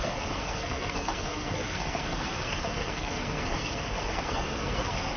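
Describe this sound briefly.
Steady forest ambience: a continuous, even rushing noise with a constant high-pitched drone above it.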